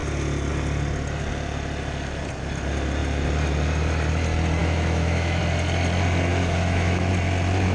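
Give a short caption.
Dirt bike engine running under way as it is ridden over a dirt track.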